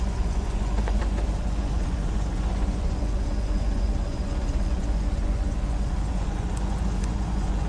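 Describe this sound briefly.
Customized 1956 Chevy 3100 pickup's engine heard from inside the cab.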